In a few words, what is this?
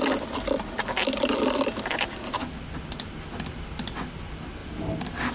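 keyboard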